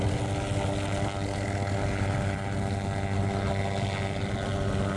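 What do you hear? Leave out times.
OH-6D light helicopter's turboshaft engine and rotors running at flight power: a steady drone with several even tones while it hovers.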